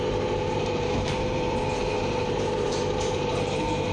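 Electric motor of an elbow CPM (continuous passive motion) machine running with a steady hum as it slowly raises the strapped forearm toward its 50-degree flexion limit, with a few faint ticks.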